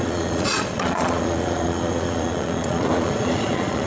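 Chef's knife cutting through the knuckle joint of a raw chicken thigh on a plastic chopping board: a few short scraping cuts about a second in, then a sharp knock of the blade on the board near the end.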